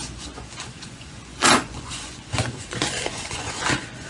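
Green cardstock being folded and handled along its score lines, with one sharp tap about one and a half seconds in and a few lighter taps and rustles after it.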